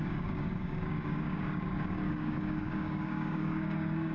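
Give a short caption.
Race car engine heard from inside the cockpit, running hard on track.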